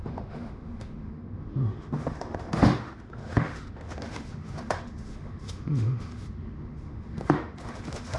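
Parts of a rack cable-pulley attachment being handled, with packaging crinkling and several sharp clicks and knocks, the loudest about two and a half seconds in.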